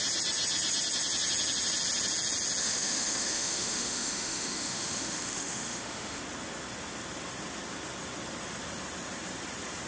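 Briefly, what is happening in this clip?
Cicadas chorusing loudly. One nearby cicada's fast-pulsing, high buzz swells and fades.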